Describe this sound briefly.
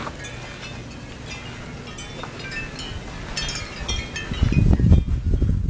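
Wind chimes tinkling in scattered, irregular strikes.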